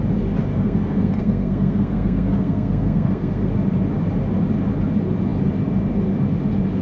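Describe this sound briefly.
A steady low mechanical hum that does not change, with a faint thin high whine running through it.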